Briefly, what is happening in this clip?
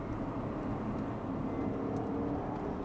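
Steady engine and road noise inside the cabin of a 2011 Porsche Panamera Turbo under way, its twin-turbo V8 giving a low, even hum.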